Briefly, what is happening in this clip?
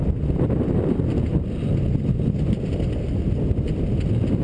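Wind buffeting the GoPro's microphone during flight under an open parachute canopy.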